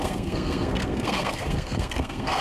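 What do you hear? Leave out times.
Downhill mountain bike running fast over a rocky dirt trail: tyres crunching and rolling over rock and loose gravel, with constant rattling and knocking from the bike as it takes the bumps.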